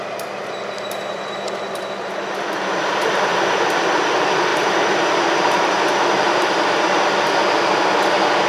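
CC 203 diesel-electric locomotive's engine running while it stands at a signal, with a steady roar that grows louder about two and a half seconds in and then holds.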